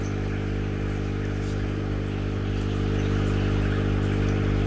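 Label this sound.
hum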